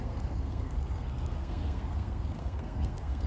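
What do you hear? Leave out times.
Rainy outdoor park ambience.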